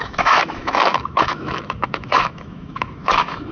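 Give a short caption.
Camp cooking gear being handled.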